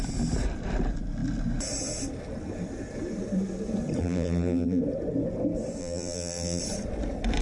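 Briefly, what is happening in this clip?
Muffled underwater sound of scuba divers' exhaled regulator bubbles, a dense low rumbling and gurgling, with a few short higher hisses.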